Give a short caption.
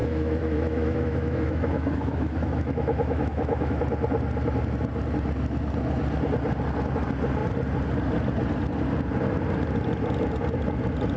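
Kawasaki Z1000 inline-four engine running on the move at low city speed, heard from the rider's own bike.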